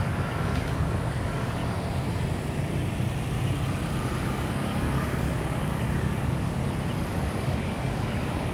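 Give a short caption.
Steady low rumble of distant city traffic.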